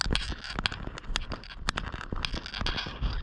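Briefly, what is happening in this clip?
Footsteps crunching and scraping on a trail, a steady run of irregular crunches.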